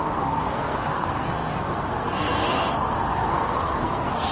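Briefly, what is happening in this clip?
Outdoor ambience of a steady rushing background with small birds chirping faintly.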